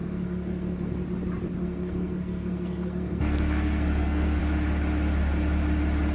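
A 2012 Audi A6 (C7) with its muffler deleted idling steadily after a cold start. The exhaust drone holds an even pitch without revs. About three and a half seconds in, the sound cuts abruptly to a louder, deeper drone.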